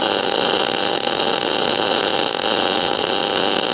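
MIG welding arc running steadily, a continuous even hiss and crackle, as a bead is pulled along the seam of a clamped wrought-iron and steel billet. The welder is set to about 21 volts with .035 wire.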